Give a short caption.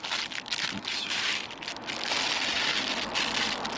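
Sheet of reflective foil bubble insulation crinkling and rustling as it is handled and pressed against a car window frame, a dense irregular crackle.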